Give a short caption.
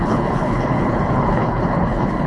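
Steady cabin noise inside a Boeing 767-400ER airliner: engine and airflow rumble with a faint constant high tone, unchanging throughout.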